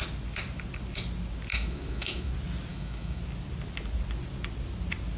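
Canon EOS 3 film camera's buttons and dial clicking as its settings are changed: five sharp clicks about half a second apart, then three fainter ones later.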